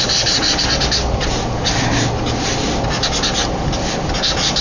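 Broad tip of a Prismacolor marker dabbing and stroking on paper: a faint run of many short strokes in quick succession, laying in a tree's leaves.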